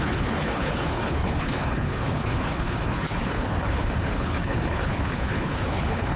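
Steady rumble of a busy railway yard and its surroundings, with a brief sharp click about one and a half seconds in.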